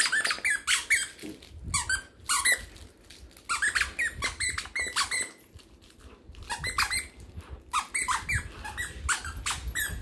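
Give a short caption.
A plush duck dog toy's squeaker being chewed by a puppy, giving rapid runs of squeaks. The squeaks come in about five bursts with short pauses between them.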